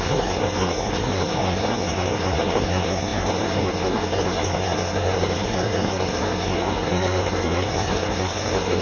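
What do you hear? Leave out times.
Steady machine hum: a constant low drone with a faint high whine over an even noise, unchanging throughout.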